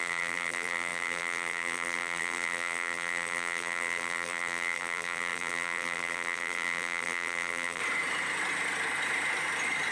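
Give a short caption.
Truck-mounted borewell drilling rig running steadily while it drills: a loud, constant machine noise with a steady high whine.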